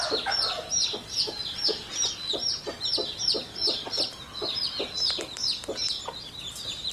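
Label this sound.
animal call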